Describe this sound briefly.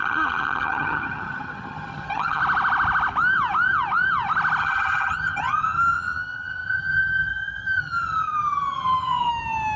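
Fire truck siren running.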